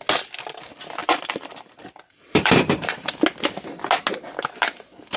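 Hard plastic clamshell package being cut open with a utility knife and worked apart by hand: crackling, crinkling plastic with sharp clicks and snaps. There is a short lull about one and a half seconds in, then a louder, busier spell that stops just before the end.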